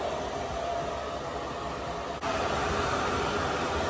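Diva blow dryer running on its warm setting and blowing into a leggings hood: a steady rush of air with a motor whine. About two and a half seconds in, it steps up suddenly to a louder, higher-pitched whine.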